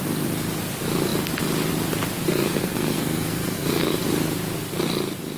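Domestic cat purring, the purr swelling and easing about once a second with its breathing, with a brief sharp click about a second in. The sound cuts off abruptly near the end.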